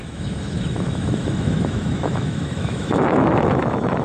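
Riding noise of an electric kick scooter on asphalt: a steady low rumble of tyres and wind on the microphone, which turns into a much louder rush of wind about three seconds in.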